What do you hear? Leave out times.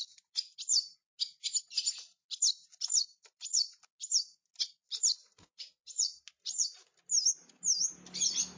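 Long-tailed shrike singing vigorously.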